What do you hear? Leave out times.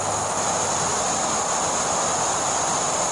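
Steady high-pitched insect chorus over a faint even background hiss.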